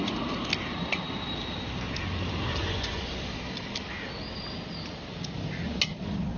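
Steady road traffic noise with a handful of sharp clicks scattered through it, the loudest near the end.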